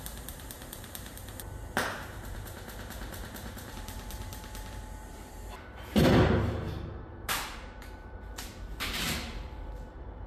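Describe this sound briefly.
TIG welding arc on stainless steel pipe.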